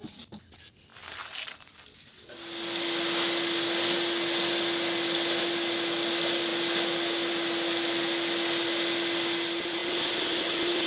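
A few light knocks, then a wet/dry shop vacuum switches on about two seconds in and runs steadily with a constant hum. Its hose nozzle is held in a channel drain grate to suck out standing water.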